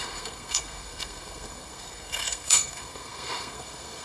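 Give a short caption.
Scissors snipping through layers of fabric, trimming a seam allowance: a faint string of short, irregular snips.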